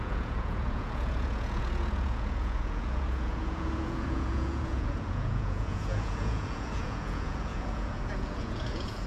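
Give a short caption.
Busy town-centre street.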